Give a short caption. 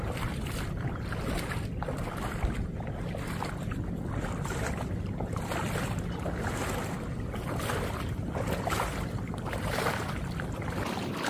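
Footsteps wading through shallow water, each stride sloshing and splashing in a steady walking rhythm, over wind rumbling on the microphone.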